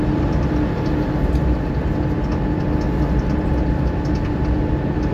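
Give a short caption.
Mercedes-Benz Citaro O530 bus's diesel engine and drivetrain running under steady load at a constant speed, heard on board: a low rumble with a steady whine over it.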